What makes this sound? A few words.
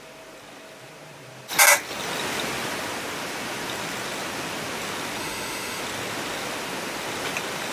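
room tone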